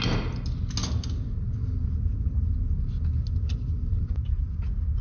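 Hand work on a steering gearbox under the hood: two short scraping noises in the first second or so, then scattered light clicks of parts and tools being handled, over a steady low hum.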